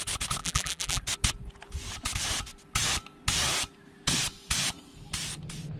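Compressed-air spray gun spraying paint in trigger bursts: a quick run of brief hissing spurts, then several longer blasts of about half a second each.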